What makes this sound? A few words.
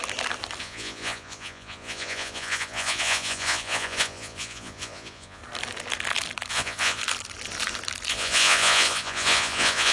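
candy wrapper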